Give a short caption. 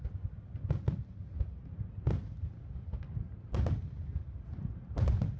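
Aerial fireworks shells bursting in quick succession.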